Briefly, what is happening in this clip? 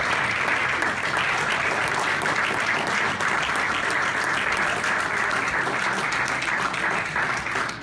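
Congregation applauding.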